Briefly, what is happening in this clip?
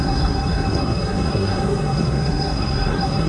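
Robinson R66 helicopter heard from inside the cabin: its Rolls-Royce RR300 turboshaft engine and rotor run steadily, a constant low drone with several high whining tones held steady above it.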